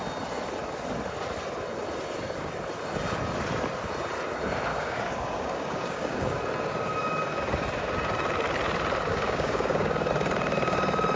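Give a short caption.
Aérospatiale SA 341 Gazelle helicopter with its Astazou turboshaft engine, lifting off and flying low.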